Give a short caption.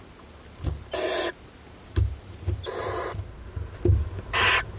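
Barn owl nestlings giving harsh hissing snore calls.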